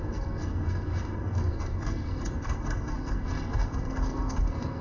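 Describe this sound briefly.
A chef's knife mincing capers on a wooden cutting board: a run of light, irregular taps of the blade on the board.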